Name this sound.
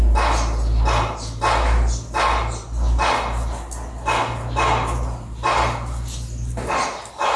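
dog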